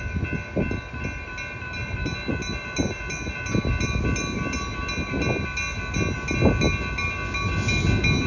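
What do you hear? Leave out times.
Railroad crossing bell ringing with repeated strikes while two Trinity Railway Express commuter trains pass through the crossing.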